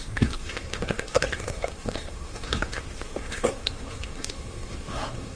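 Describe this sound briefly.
West Highland white terrier chewing and biting hand-fed pieces of steak and vegetables.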